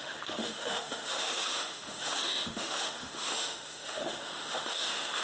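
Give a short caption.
Packing peanuts and plastic wrapping rustling and crunching as hands dig through a cardboard box, with many small crackles and clicks.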